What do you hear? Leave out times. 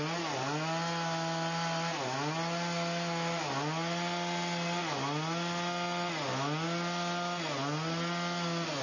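Two-stroke chainsaw at full throttle cutting through a large log.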